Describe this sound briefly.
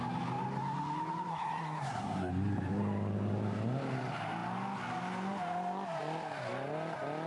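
Drift cars' engines revving hard, the pitch rising and falling again and again as they slide through the corners, with tyres skidding and squealing.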